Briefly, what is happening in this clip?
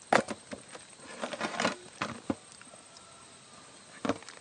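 Plastic lidded food boxes of frozen ice cream being handled and their lids pried open.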